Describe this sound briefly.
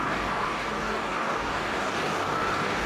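A slow convoy of tractors, utes and trucks driving past with engines running steadily.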